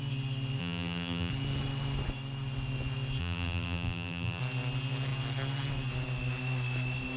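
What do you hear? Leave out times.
Tarot 650 quadcopter's brushless motors and propellers humming steadily in flight.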